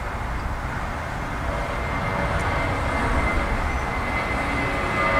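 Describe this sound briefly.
Twin-engine jet airliner climbing out after takeoff: a steady jet-engine rumble.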